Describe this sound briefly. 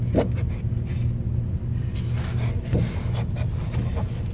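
Stiff paper rustling and crinkling in scattered short bursts as a large folded lyric sheet is unfolded and handled, over a steady low hum.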